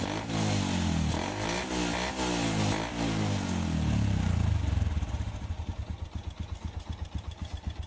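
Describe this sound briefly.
Yamaha Sniper MX135's single-cylinder four-stroke engine running through a kalkal (gutted stock) exhaust.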